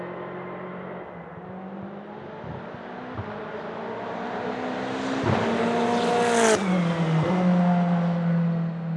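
Aston Martin Vantage GTE race car's 4.0-litre twin-turbo AMG V8 accelerating towards and past the listener. The engine note climbs and grows louder, drops sharply in pitch as the car goes by about six seconds in, then carries on at a steady lower pitch.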